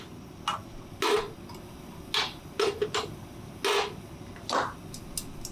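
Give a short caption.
Steady low roar of a lit portable gas camping stove burner.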